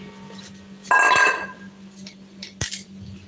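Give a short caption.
Metal kitchen utensils and pots clinking and clattering while food is being prepared.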